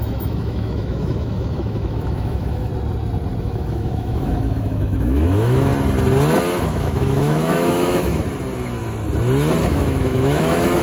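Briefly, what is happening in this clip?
Snowmobile engine running under way, a steady loud drone.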